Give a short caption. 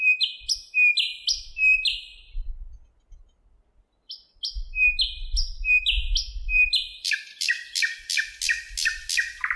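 Thrush nightingale singing: two phrases of quick repeated whistled notes with a short pause between them.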